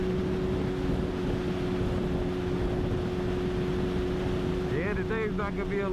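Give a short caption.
Suzuki Hayabusa's inline-four engine pulling steadily up through the revs.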